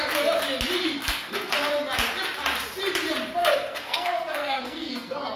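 Church congregation responding with overlapping voices and handclaps.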